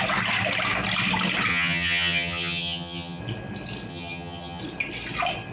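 Milk poured in a stream into a wide pan already holding milk, a steady liquid splashing that fades to faint after about two to three seconds.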